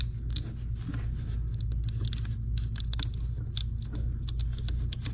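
Gloved hands handling wiring and hoses at a truck's engine-mounted vacuum pump: a string of small, irregular clicks and rustles over a steady low hum.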